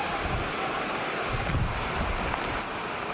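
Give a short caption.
Waterfall crashing into a rock plunge pool: a steady, loud rush of falling water.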